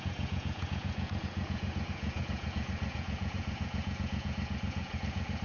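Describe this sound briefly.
2008 Suzuki Boulevard M109R's 1783 cc V-twin idling steadily, with an even exhaust pulse.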